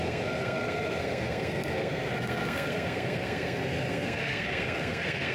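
Loksound DCC sound decoders in model Union Pacific SD70ACE diesel locomotives playing a steady diesel engine drone through their small onboard speakers, growing a little louder about four seconds in.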